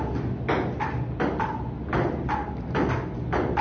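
Table tennis rally: a plastic ball clicking off paddles and the tabletop in a string of sharp tocks, about two or three a second at an uneven pace, each with a short hollow ring.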